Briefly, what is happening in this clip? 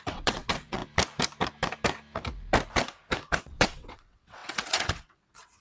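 Crinkly plastic toy packaging crackling and rustling as an action figure is unwrapped by hand: a rapid, irregular run of sharp crackles.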